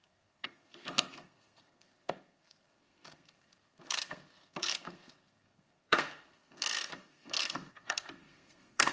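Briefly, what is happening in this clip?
Hand tools working on motorcycle front brake calipers: a string of short bursts of mechanical clicking and knocking, with brief near-silent gaps between them.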